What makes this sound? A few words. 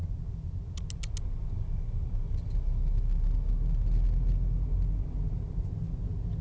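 car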